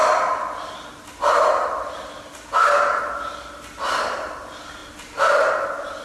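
A woman's sharp, forceful exhalations in time with two-handed kettlebell swings: six breaths about 1.3 seconds apart, each starting suddenly and trailing off.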